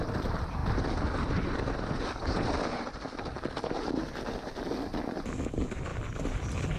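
Mountain bike riding down a snowy trail: wind buffeting the action-camera microphone, with tyre noise and many small knocks and rattles from the bike over bumps.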